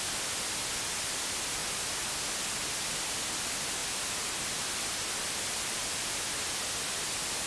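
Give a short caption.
Loud, steady static hiss like white noise, brighter toward the top, unchanging throughout, with no speech or other sound in it.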